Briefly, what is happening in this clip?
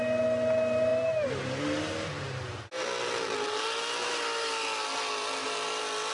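Mud-bog truck engines at high revs plowing through a mud pit, with mud and water spraying. The first engine holds a high pitch.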